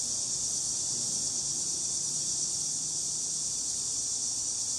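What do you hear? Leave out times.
Steady, high-pitched chorus of insects, cicadas or crickets, drawn out without a break.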